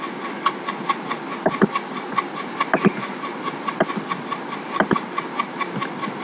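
A few scattered computer mouse clicks, including a quick double click about three seconds in, over faint steady background noise.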